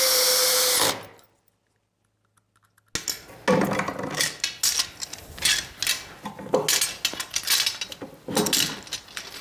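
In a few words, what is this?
cordless drill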